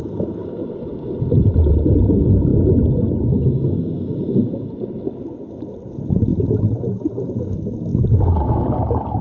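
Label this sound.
water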